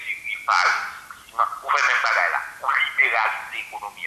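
A person talking over a telephone line, the voice thin and narrow-sounding, in short phrases with brief pauses.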